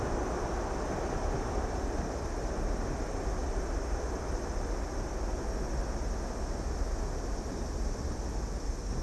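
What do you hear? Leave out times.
Distant jet airliner's engines during its landing roll-out.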